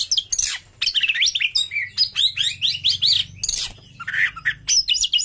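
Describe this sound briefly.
Oriental magpie-robin singing.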